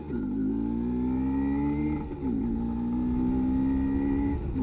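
1986 MZ ETZ 250's single-cylinder two-stroke engine accelerating through the gears: its pitch climbs in each gear and drops back at three upshifts, just after the start, a little past two seconds in, and near the end.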